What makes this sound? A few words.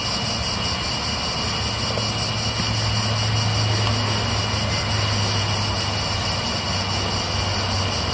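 engine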